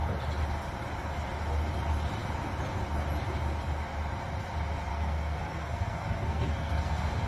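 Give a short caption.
Demolition machinery working: the steady low diesel rumble of a high-reach demolition excavator, under a constant broad hiss from the site's water dust-suppression spray.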